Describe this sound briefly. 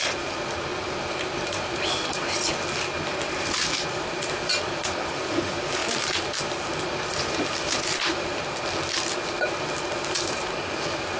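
A kitchen knife cutting through a handful of leafy greens held over an aluminium pot.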